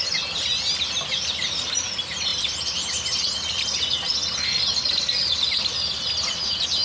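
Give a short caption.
A dense chorus of many caged finches chirping and trilling at once, high-pitched and without a break, the calls overlapping so that no single bird stands out.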